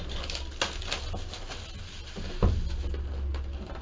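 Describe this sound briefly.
Clear plastic shrink wrap being torn and crinkled off a cardboard trading-card box, with irregular taps and knocks from hands handling the box.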